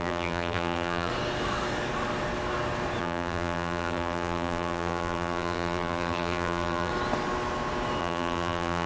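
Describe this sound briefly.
A steady mechanical hum holding several steady tones over a low, even rumble, with a few short bird chirps.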